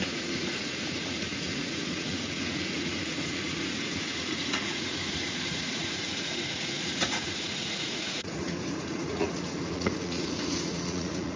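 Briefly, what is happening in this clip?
Rohu fish pieces shallow-frying in oil on a tawa: a steady sizzle with a few scattered crackles and pops.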